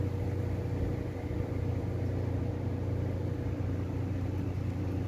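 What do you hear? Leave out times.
A steady low machine hum with a faint steady tone in it, running evenly without change.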